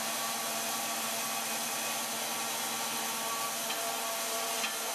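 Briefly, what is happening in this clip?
Two-stage plastic recycling machine running steadily: a constant mechanical hiss with several steady tones held through, and a few faint ticks.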